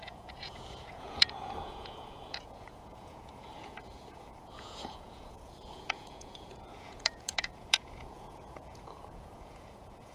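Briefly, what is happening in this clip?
Steady outdoor background hiss with a few scattered sharp clicks from the fishing rod and reel being handled.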